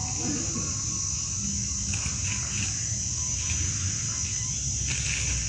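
Steady, high-pitched insect chorus, an even chirring held at one pitch throughout.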